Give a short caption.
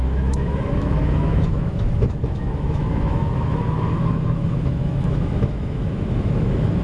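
Honda Element's four-cylinder engine and 4x4 drivetrain pulling away from a stop, heard inside the cabin.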